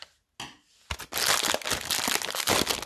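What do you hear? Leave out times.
Thin plastic bags crinkling and rustling as foam bead bricks are pulled out of them, in three long bursts with short pauses between.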